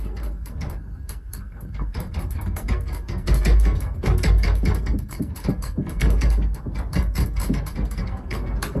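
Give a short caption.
A room shaking in an earthquake: a dense, continuous rattling and clicking of the building and furnishings over a low rumble.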